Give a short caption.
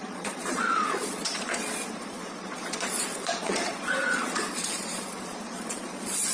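Badminton racket being strung on a stringing machine.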